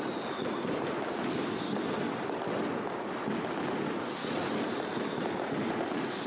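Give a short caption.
Festival pyrotechnics at Las Fallas.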